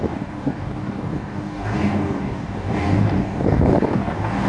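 1957 Ford F100's 429 big-block V8 idling steadily, with a brief louder surge a little over three and a half seconds in.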